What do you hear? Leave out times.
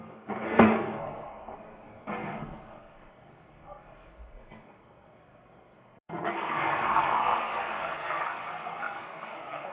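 Water rushing through a toilet drain line, as from a flush.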